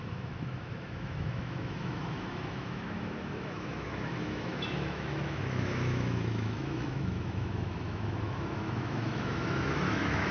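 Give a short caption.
Street traffic: motorcycle engines running and passing.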